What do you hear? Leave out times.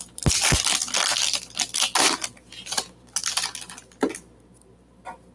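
Plastic shrink wrap and a foil trading-card pack being torn open and crinkled by hand, in a run of short rips and rustles.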